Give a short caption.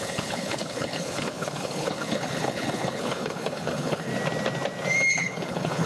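Miniature railway train running on the track, its wheels clicking over the rail joints.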